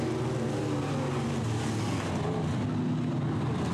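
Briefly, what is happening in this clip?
Engines of several semi-late model dirt race cars running hard together, their pitch falling and rising as the cars lift and accelerate around the oval.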